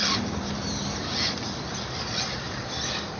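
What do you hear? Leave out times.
Redcat RC rock crawler's twin 40-turn 380-size brushed electric motors, one on each axle, whining through their gears as the truck crawls over rocks. The pitch rises and falls with the throttle.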